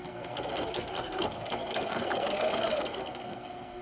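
Sewing machine with a walking foot stitching heavy vinyl: a fast, even run of needle clicks, about six a second, starting about half a second in. The motor's whine rises and falls in pitch before the stitching eases off near the end.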